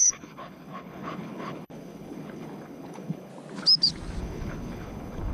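English cocker spaniel panting close by, with a short shrill blast on a gundog whistle just after the start and two quick pips on it about three and a half seconds in.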